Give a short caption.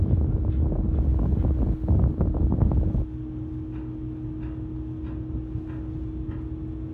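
Passenger speedboat's outboard motor running steadily past on the water, a continuous engine drone.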